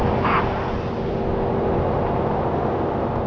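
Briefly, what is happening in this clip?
Self-serve car wash's high-pressure equipment running.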